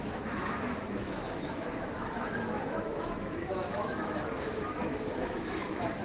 Rue de Lille
World listening day
Pedestrian street+restaurant at Lunch time